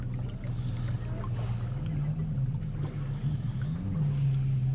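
A RIB's outboard motor running at low revs in reverse as the boat backs off its trailer into the water. Its pitch rises briefly about two seconds in and again about four seconds in.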